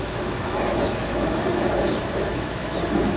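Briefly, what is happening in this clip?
Insects chirping: very high, short chirps in quick irregular clusters over a steady high-pitched drone.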